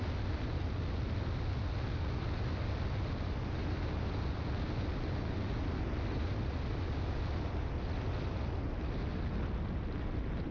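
Steady, heavy wind buffeting on a GoPro action camera's microphone while riding an e-bike at speed, a dense rumble strongest in the low range.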